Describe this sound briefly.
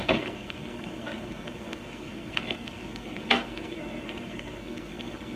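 A Crystal Visions tarot deck being shuffled by hand: a few short sharp taps and snaps of the cards.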